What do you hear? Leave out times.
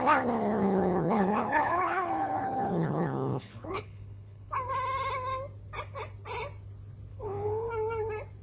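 An orange-and-white cat gives a weird, long, wavering yowl that rises and falls in pitch. After a break, a tabby cat makes short chirping calls in three or four bursts, with clicks between them.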